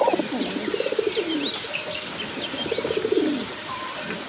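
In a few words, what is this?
pigeon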